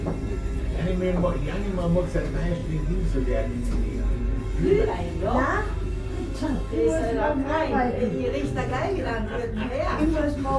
Innsbruck, Österreich - annemaries café
annemaries café, amraser str. 1, innsbruck
Innsbruck, Austria, 1 January 2015